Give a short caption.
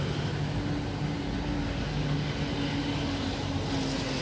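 Street traffic: a steady rumble of passing cars and vehicle engines.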